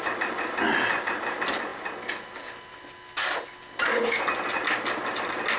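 Quarter-horsepower single-phase Marathon Electric motor running at speed, a steady hum with a thin whine over it and a few light clicks and knocks.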